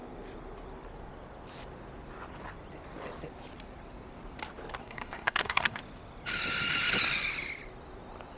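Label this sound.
RC car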